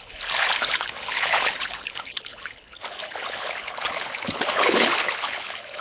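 Water splashing and trickling in irregular surges in a mud fish pond.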